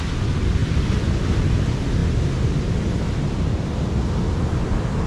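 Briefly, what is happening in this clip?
Surf breaking on a sandy beach, with wind buffeting the microphone.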